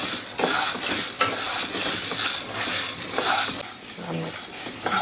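Wooden spatula stirring chana dal being dry-roasted in a non-stick pan with no oil: the dry lentils rattle and scrape across the pan in repeated strokes.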